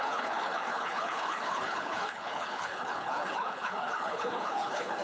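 Audience laughing loudly, a roomful of people bursting into laughter at once and carrying on steadily.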